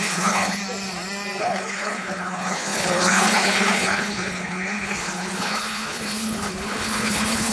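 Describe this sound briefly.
Several motocross bikes riding the track, their engine notes rising and falling as the riders work the throttle through jumps and corners, over a steady engine drone.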